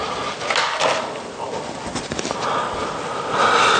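Handling noise from a thin foam dry box pad being lifted and carried: a sharp knock about a second in, then a louder rustle near the end.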